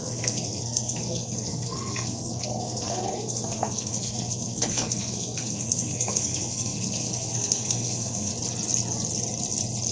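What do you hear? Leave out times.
Halved boiled eggs sizzling in hot oil in a nonstick frying pan, a steady hiss. A steel spatula turning them scrapes and taps against the pan now and then.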